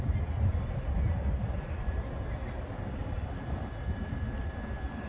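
Wind buffeting the microphone outdoors: a low, uneven rumbling noise with no distinct events.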